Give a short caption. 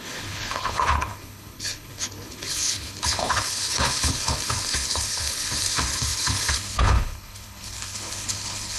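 Knife chopping on a wooden cutting board: a run of sharp taps.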